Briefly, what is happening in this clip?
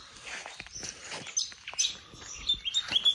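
Outdoor birdsong: many small birds chirping and calling, with short overlapping notes throughout.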